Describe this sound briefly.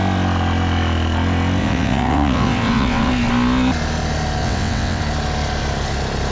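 Kawasaki KLX230SM's single-cylinder engine with an aftermarket Delta Barrel4-S muffler running under way at steady cruising revs, with a haze of wind and road noise.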